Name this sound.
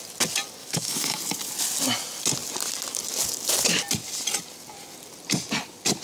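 spade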